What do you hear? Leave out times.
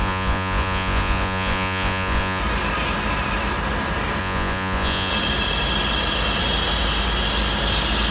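Navistar MaxxForce DT diesel engine running steadily during a parked forced regeneration of the diesel particulate filter.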